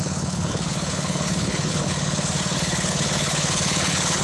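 Murray riding lawn mower's small engine running steadily with a fast, even putter.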